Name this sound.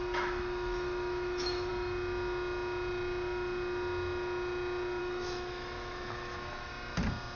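machine hum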